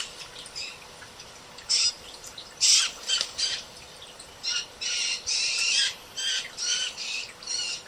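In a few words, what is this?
blue jay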